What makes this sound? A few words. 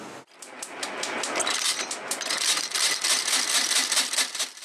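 stitching machine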